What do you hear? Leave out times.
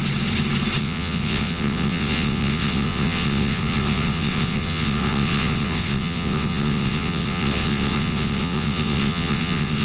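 Motorcycle engine running steadily at highway cruising speed, heard close up from the moving bike, with constant wind rush and tyre noise over it.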